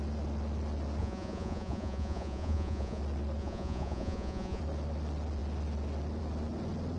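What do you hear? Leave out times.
Light aircraft's piston engine and propeller droning steadily in flight, heard from inside the cabin.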